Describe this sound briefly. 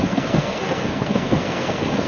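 Steady rain beating on a moving car, heard from inside the cabin, with road and wind noise under it.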